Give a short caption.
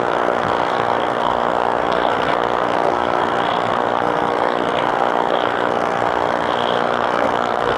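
Engine idling steadily with an even, unchanging hum.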